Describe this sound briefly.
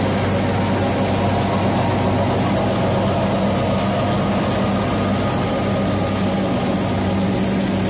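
Tractor and tractor-driven Shakeel straw reaper running steadily under load, cutting and chopping wheat straw and blowing it into a trolley: a loud, even drone with a wide rushing noise over it.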